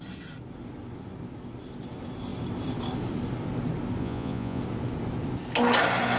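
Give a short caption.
Drill press motor running while drilling and countersinking holes in an aluminum part, a steady hum with cutting noise.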